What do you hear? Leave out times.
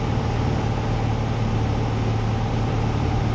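Cessna 172's piston engine and propeller heard from inside the cabin in level flight: a loud, steady low drone that holds unchanged throughout.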